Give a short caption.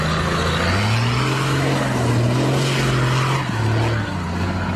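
An off-road SUV's engine revving under load as it climbs through mud, with a haze of tyre and mud noise.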